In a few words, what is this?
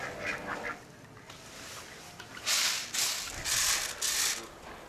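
lentils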